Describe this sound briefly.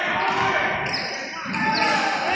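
A basketball bouncing on a hardwood gym floor during play, with indistinct voices of players and spectators echoing around a large gymnasium.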